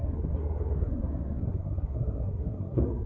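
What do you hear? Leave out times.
Honda CB500F's parallel-twin engine running during a ride, heard from on board.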